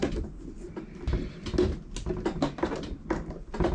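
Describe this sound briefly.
Irregular light clicks and taps as hands work around the metal edge of an iMac's front bezel and chassis.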